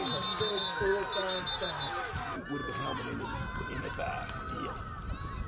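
Spectators shouting and cheering, many voices overlapping. Near the start a high whistle sounds in two short trilling blasts, typical of a referee's whistle ending a play after a tackle.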